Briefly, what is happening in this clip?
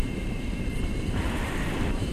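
Wind rushing over an action camera's microphone in tandem paraglider flight, a steady low rumble with no break.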